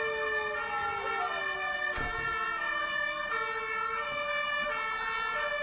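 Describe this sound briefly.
Several emergency-vehicle sirens sounding together.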